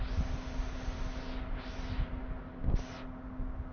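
A plastic ladle stirring boiling milk in a nonstick pan: two swishing scrapes, a long one and then a short one, and a sharp knock about three seconds in. A steady hum from the induction cooktop runs underneath.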